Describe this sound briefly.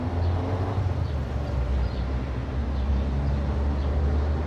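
Indian city street traffic: engines of cars, motorbikes and auto-rickshaws running and passing, with a steady low rumble.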